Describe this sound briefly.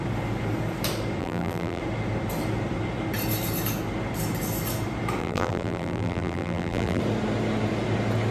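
Steady low hum of kitchen machinery, with scattered clicks, knocks and soft wet sounds as slabs of raw fat are handled and cut with a knife on a wooden butcher block.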